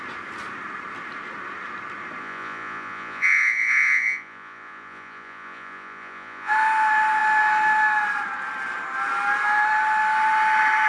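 Steam locomotive sounds, as from a sound-fitted model: steam hissing throughout, a short high whistle about three seconds in, then a long chime whistle of several notes together, held for about five seconds from about six seconds in.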